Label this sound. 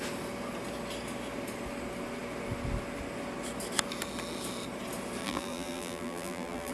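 room tone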